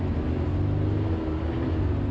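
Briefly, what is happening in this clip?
Side-by-side UTV engine running under changing throttle, its pitch rising and falling as it drives the trail.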